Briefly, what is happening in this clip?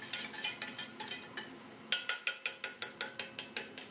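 A spoon stirs drink mix in a metal canteen cup. First comes a light scraping and rattling against the inside of the cup.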